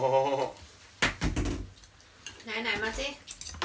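Metal cutlery clinking against ceramic bowls during a meal, with a few sharp clinks about a second in and again near the end.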